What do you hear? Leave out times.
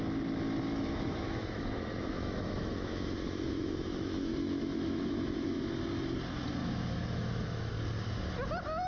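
Motorcycle engine running hard at high revs with heavy wind rush, heard from a camera mounted on the moving bike.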